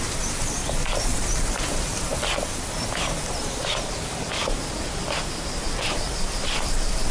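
Footsteps at a steady walking pace, about three steps every two seconds, with faint high chirping in the background.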